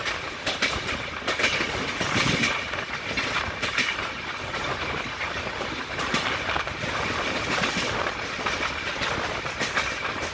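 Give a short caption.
A moving passenger train heard from an open coach doorway: steady running and wind noise, with the wheels clattering over rail joints under a faint steady high whine.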